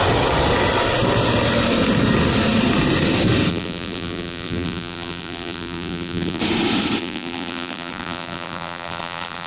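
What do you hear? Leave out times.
N-gauge model of a Kintetsu 12410 series four-car train running on model track, a steady whirring hiss of its motor and wheels.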